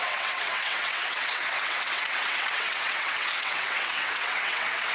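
A large seated audience applauding steadily.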